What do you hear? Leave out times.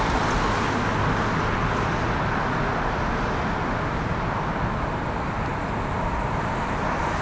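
Steady city street traffic noise: a continuous, even rush of passing vehicles with no distinct single event.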